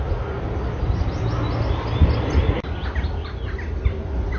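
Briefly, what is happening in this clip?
Wild birds calling in the trees.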